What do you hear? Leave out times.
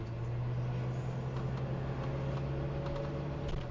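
Volvo B9TL double-decker bus engine heard from inside the lower deck.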